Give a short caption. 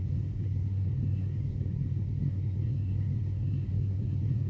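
A steady low hum.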